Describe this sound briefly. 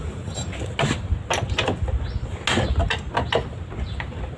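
Metal clicks, knocks and clanks of motorcycle front fork legs being handled and pushed up into the fork clamps.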